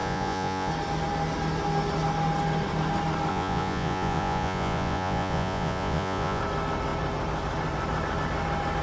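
Jet fuel truck's engine running steadily at idle with its power take-off still engaged, a constant low hum with a steady higher whine over it.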